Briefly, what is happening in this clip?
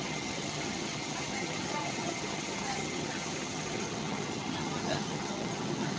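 Steady airliner cabin noise.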